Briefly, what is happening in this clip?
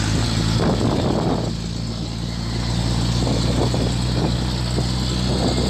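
Truck engines at road speed heard from a moving vehicle.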